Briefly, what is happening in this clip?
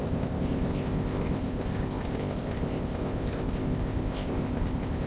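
Volvo B7TL bus's engine cooling fan running with a steady whine over the engine noise, heard from inside the passenger saloon.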